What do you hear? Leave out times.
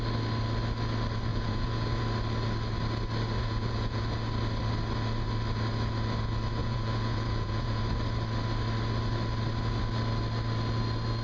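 Yamaha FJR1300 sport-tourer cruising at a steady speed: its inline-four engine drones at an even pitch, mixed with wind and road noise.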